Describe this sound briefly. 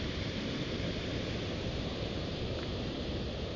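Small waterfalls and a fast stream pouring over rock: a steady rush of falling water.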